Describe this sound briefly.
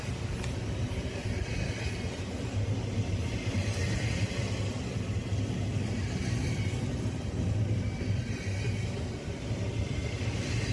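Double-stack intermodal freight train's well cars rolling past close by: a loud, steady low rumble of steel wheels on rail.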